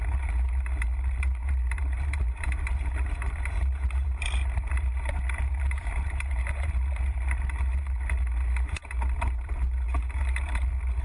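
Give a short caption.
Mountain bike rolling over a dirt singletrack trail: a steady low rumble with continuous rattling from the bike and scattered sharp knocks over bumps.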